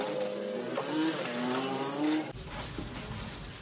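A vehicle engine revving, its pitch rising twice and cutting off about two and a half seconds in. Sharp knocks land at the start and about a second in.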